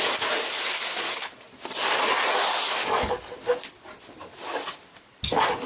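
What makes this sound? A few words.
cardboard box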